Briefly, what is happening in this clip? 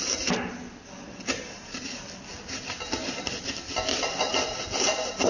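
Kitchen knife slicing a red onion on a plastic cutting board: a run of crisp cuts and light taps of the blade on the board.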